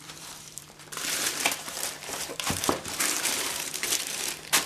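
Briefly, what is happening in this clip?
Clear plastic packaging bags crinkling as they are handled.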